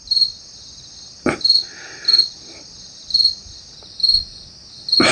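A cricket chirping faintly, a short high chirp repeated about once a second. A single click sounds just under one and a half seconds in, and a short rustle comes near the end.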